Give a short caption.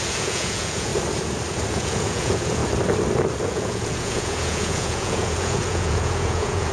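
Small passenger ferry under way: a steady low engine drone under the rush of water along the hull and wake, with wind buffeting the microphone.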